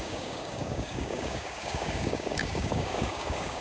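Wind buffeting the microphone over the sea washing against shoreline rocks, with one short sharp click about two and a half seconds in.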